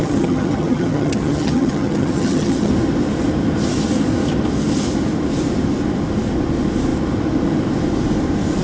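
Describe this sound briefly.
Steady drone of tyre, road and engine noise inside the cabin of an Opel Astra coupe driving on a snowy road.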